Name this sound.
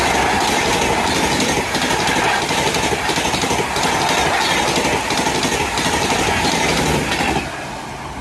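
train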